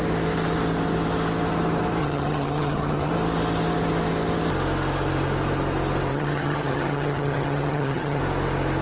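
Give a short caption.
A small motorboat's engine running steadily under way.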